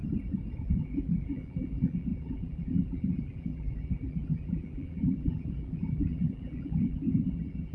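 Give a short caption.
Jet airliner cabin noise during the climb after takeoff: a steady low rumble from the engines and airflow.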